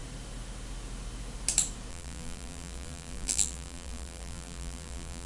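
Computer mouse button clicks: four short double clicks, spaced about two seconds apart, over a faint steady low hum.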